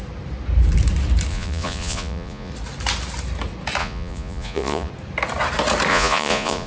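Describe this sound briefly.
Irregular clicks, clinks and rattles of small hard items being lifted out of the bottom bin of a plastic tackle box and set down on a tile floor, with a few short rustles of packaging.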